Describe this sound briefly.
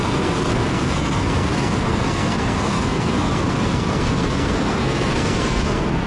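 Ocean surf rushing steadily on a beach, mixed with wind noise on the microphone.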